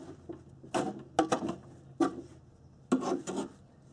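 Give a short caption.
Caked, matted grass clippings being scraped off the underside of a lawn mower's steel deck with a hand tool, in a dozen or more short, irregular scraping strokes.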